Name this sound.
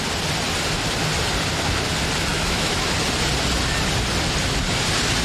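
wind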